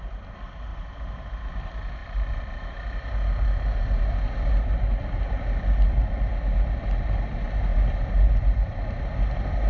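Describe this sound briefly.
A KTM 390 Adventure's single-cylinder engine runs steadily in fourth gear at cruising speed, under heavy wind buffeting on the microphone.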